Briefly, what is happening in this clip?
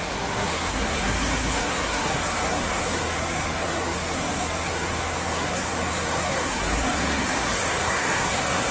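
A motor vehicle engine running steadily near idle.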